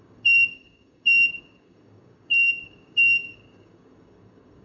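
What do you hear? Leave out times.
Small piezo buzzer on a Raspberry Pi 2 alarm breadboard giving short, high single-pitch beeps: two pairs.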